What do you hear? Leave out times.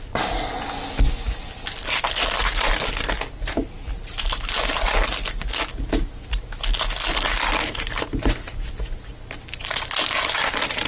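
Foil wrappers of baseball card packs being torn open and crinkled by hand.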